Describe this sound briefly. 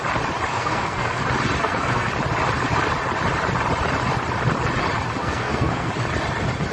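Steady rushing running noise of a moving passenger train heard from on board, wheels on rails and air.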